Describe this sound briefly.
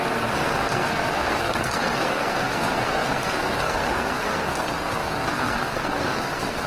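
Steady rain falling.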